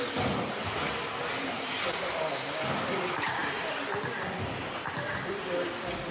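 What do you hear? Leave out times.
A pack of electric 2WD RC buggies racing together: the motors and gears whine, rising and falling over and over as the cars accelerate and brake, with sharp knocks from cars landing jumps and striking the track.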